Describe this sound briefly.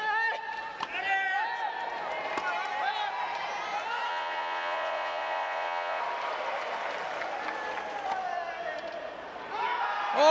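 Wheelchair tennis rally.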